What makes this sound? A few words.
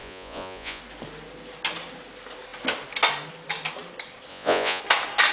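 skeleton sled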